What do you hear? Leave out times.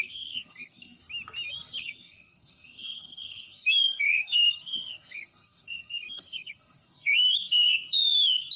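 Oriental magpie-robin singing.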